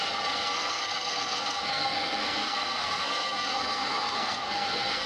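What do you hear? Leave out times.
Wood lathe running steadily while a skew chisel slices along a long spinning wooden blank, a continuous cutting hiss with a steady tone over it. The skew is cutting the wood rather than scraping it.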